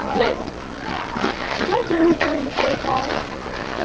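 Indistinct talking of children and adults, several voices overlapping with short pauses.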